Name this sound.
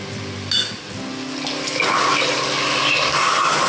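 pouring water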